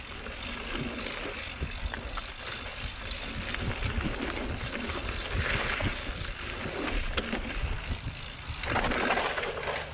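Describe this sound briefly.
Mountain bike being ridden along dirt singletrack.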